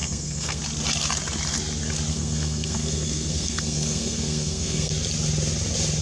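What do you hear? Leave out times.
A steady low motor hum, like an engine running at a constant speed.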